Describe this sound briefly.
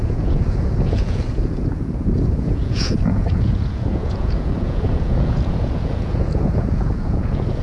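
Airflow rushing over the camera microphone in paraglider flight, a loud low buffeting wind noise.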